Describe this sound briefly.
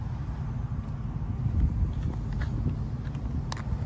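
Vehicle engine idling as a steady low rumble.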